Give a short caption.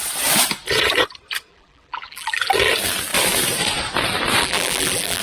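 Dry grass being pulled up and gathered by hand: dense rustling and tearing of stalks.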